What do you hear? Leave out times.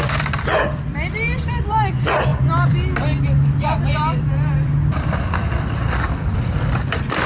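Skateboard wheels rolling on concrete.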